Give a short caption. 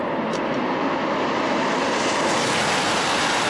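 Tohoku Shinkansen high-speed train passing at speed as it comes out of a tunnel.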